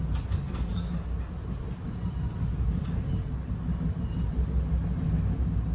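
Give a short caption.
Steady rumble of a Bombardier Comet IIM passenger coach running along the track, heard from inside the car, with a low hum and a few faint clicks.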